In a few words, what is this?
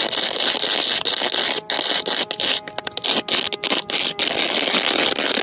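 can scraping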